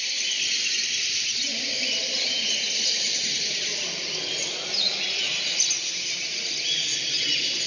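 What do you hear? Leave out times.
Many caged show birds, among them cockatiels and lovebirds, chirping and calling at once in a dense, unbroken chorus of high calls.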